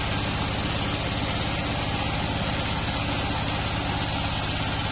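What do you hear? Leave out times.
Stationary engine powering a bandsaw mill, running steadily as it turns the V-belt pulley.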